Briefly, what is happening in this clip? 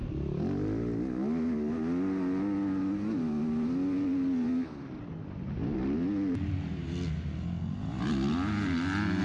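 Yamaha YZ250F dirt bike's four-stroke single-cylinder engine being ridden hard, revving up and down over and over as the throttle opens and closes through gear changes.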